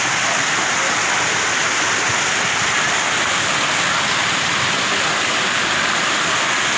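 Artificial rock waterfall pouring into a koi pond: a steady rush of falling, splashing water.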